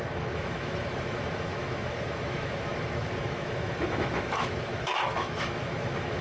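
A serving utensil clinks against the cookware twice while food is dished up, about four and five seconds in, the second clink the louder. A steady kitchen hum runs underneath.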